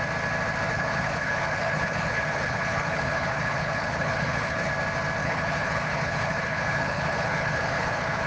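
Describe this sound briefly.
Red single-cylinder diesel engine driving a mobile rice-milling machine, running steadily with a high whine over the engine's chug.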